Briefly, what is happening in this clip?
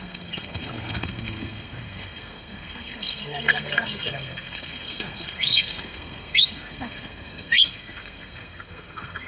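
A dozen or so short, sharp, high whistles at irregular intervals, typical of a shepherd's whistle commands to a working sheepdog, with faint sheep bleats underneath.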